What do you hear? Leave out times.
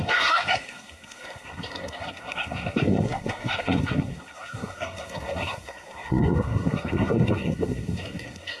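A mixed flock of chickens and ducks feeding, with clucks and other bird calls scattered throughout.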